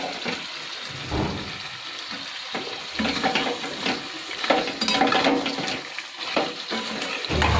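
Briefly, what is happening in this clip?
Chicken curry frying in a metal kadai with a steady sizzle, while a flat metal spatula stirs and scrapes it. Irregular clinks and scrapes of metal on the pan run throughout.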